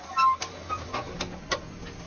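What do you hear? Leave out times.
Heavy machinery running in an equipment yard.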